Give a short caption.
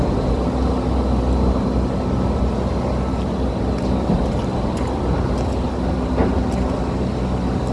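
Steady low rumble of street traffic and running engines, with a constant low hum underneath and a few faint ticks and high chirps.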